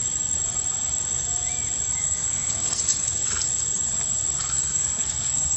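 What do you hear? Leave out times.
Outdoor ambience: a steady high-pitched insect drone over a constant low rumble, with a few faint chirps and several sharp clicks.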